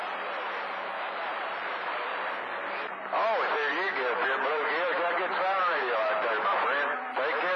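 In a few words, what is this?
CB radio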